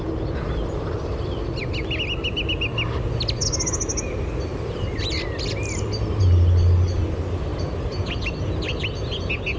Broekkade, Schiedam, Netherlands - Trains, frogs, birds
Recorded with Dodotronic parabolic dish.